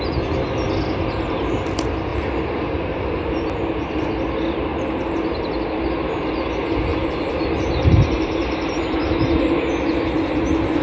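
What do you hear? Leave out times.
Rolls-Royce Trent XWB-97 turbofans of an Airbus A350-1000 on final approach, a steady distant jet drone with a held hum, growing a little louder as the airliner nears.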